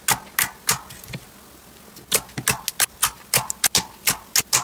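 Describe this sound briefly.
Hands squeezing and pressing slime, including a purple foam-bead crunchy slime, make a run of sharp clicks and pops.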